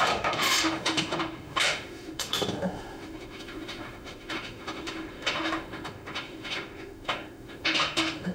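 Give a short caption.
A socket wrench ratcheting in short runs, with metal clinks as nuts and bolts are worked off a steel shredder housing. The clicking comes in several separate bursts.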